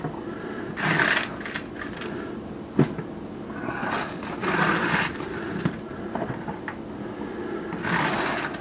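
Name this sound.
spatula scraping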